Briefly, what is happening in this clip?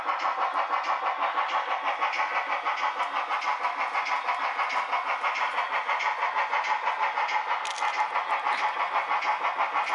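Steam-locomotive chuffing from the sound decoder of a Trix H0 class 65 tank locomotive model.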